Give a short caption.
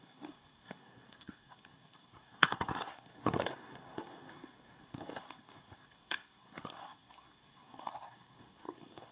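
A person chewing crunchy sweets close to the microphone, a nut-studded chocolate bar and almonds, with a run of small crackling clicks.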